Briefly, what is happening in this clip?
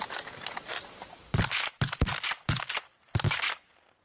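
Crunching of packed snow underfoot.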